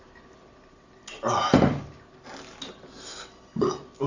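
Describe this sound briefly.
A man eating makes short wordless vocal sounds.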